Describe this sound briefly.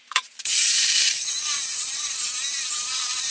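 Cordless 4.5-inch angle grinder with a cutting disc cutting into a steel cross peen hammer head clamped in a vise: two loud, harsh, high-pitched bursts.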